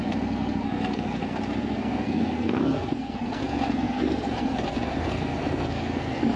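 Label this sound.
motorcycle engine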